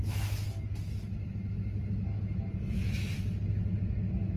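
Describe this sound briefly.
Freight train of autorack cars rolling past behind a BNSF diesel locomotive: a steady low rumble.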